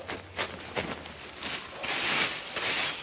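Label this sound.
leaves rustling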